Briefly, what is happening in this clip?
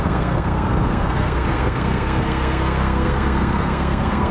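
Rental kart running at racing speed, its motor's whine slowly falling and rising in pitch with speed through the corners, over a heavy low rumble with wind on the microphone.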